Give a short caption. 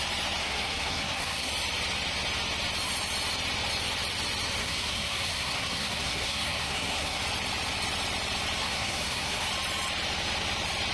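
Homemade vertical band sawmill running with a steady hum, its blade sawing lengthwise through a wadang log as it is pushed along.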